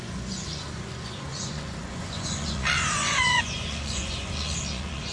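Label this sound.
parakeet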